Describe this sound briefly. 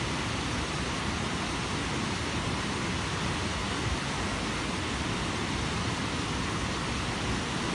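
Water pouring steadily over a curved concrete dam spillway into the pool below, a constant rushing noise.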